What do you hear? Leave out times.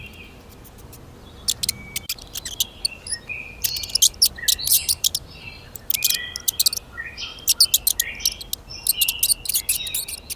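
Mouse squeaking.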